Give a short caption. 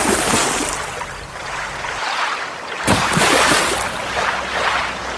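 Rushing water, like breaking surf.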